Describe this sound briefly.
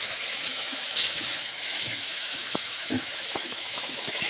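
Drained, parboiled urad dal sizzling in a nonstick pan of tomato-and-spice masala as it is stirred with a silicone spatula: a steady faint hiss with scattered soft ticks from the stirring.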